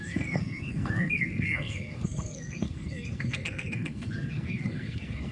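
Songbirds chirping and singing steadily, with a few soft hoofbeats of a horse cantering on sand near the start.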